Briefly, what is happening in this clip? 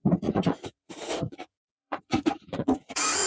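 Wooden drawer worked onto metal ball-bearing drawer slides.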